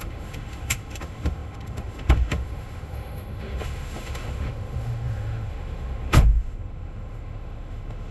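A Jeep driving with a steady low rumble of engine and road, broken by several sharp knocks and bumps; the loudest thump comes about two-thirds of the way in.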